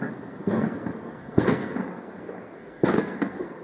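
Aerial firework shells bursting: three loud bangs, about two-thirds of a second, a second and a half and three seconds in, the middle one the loudest, each trailing off in a rumble, with a smaller bang just after the third.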